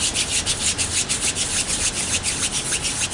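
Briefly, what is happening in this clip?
Palms rolling a lump of polymer clay into beads.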